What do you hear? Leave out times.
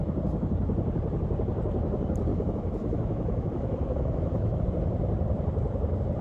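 Chinook helicopter's tandem rotors beating in a rapid, steady low throb.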